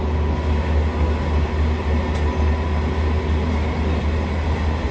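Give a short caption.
Passenger train running, heard from inside the carriage.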